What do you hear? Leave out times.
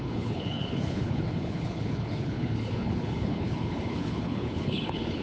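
Ex-JR electric commuter train pulling out of the station: a steady rumble of motors and wheels that grows slowly louder.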